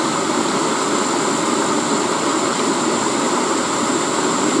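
Small river flowing over rocks: a steady rush of water, with a thin, steady high-pitched tone above it.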